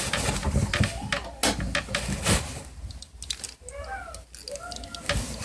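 Phone handling noise: scattered clicks and knocks, with a faint voice briefly about four seconds in.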